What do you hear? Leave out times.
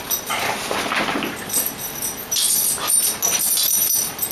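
A beagle and a wire-coated terrier play-fighting: scattered short dog vocal sounds and scuffling.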